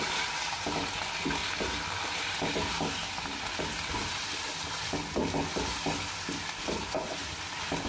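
Raw chicken pieces sizzling in hot oil in a wok, just added to fried ginger-garlic paste, while a spatula stirs and turns them with irregular scrapes and knocks against the pan.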